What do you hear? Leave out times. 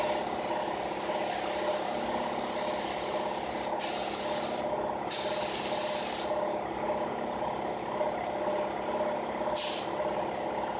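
Gravity-feed paint spray gun spraying clear coat in short hisses of air.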